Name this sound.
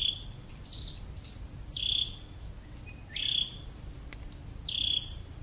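bird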